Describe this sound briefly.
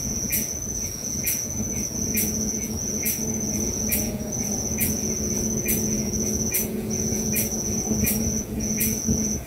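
Forest insects calling faintly.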